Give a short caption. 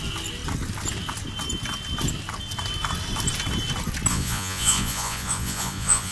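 Hooves of a horse pulling a tanga (two-wheeled horse cart) on a paved street, a steady clip-clop of hoofbeats over a low road rumble.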